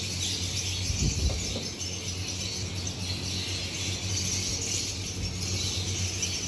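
Dense, steady chatter of many lovebirds kept in aviary cages, a continuous high twittering wash, over a steady low hum.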